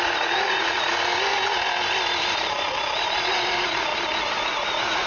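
Small electric motor and gear drive of a homemade RC 6x6 farm truck whining under a load of sandbags, its pitch wavering as the load changes. It fades a little as the truck drives away.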